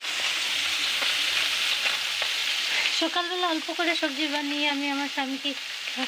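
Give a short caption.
Food frying in hot oil in a pan.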